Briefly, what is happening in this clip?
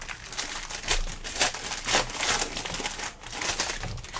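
Plastic wrappers from Prizm baseball card packs being crinkled and crumpled by hand in dense, irregular crackling.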